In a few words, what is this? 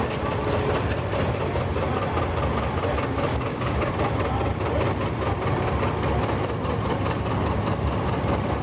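tractor engine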